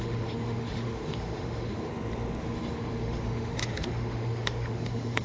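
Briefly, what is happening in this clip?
Senior Italian greyhound chewing a raw chicken wing held in the hand: scattered sharp crunching clicks of teeth on bone and gristle over a steady low hum.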